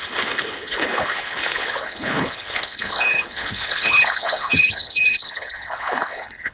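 Water splashing and sloshing at the side of an inflatable boat as a hooked catfish is played close in on a bent rod. The splashing dies away near the end, and a steady high cricket trill runs underneath.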